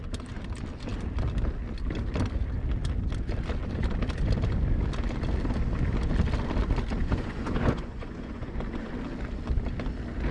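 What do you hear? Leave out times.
Mountain bike riding down a rough, rocky singletrack: a steady low rumble with frequent clicks and rattles as the bike goes over roots and rocks.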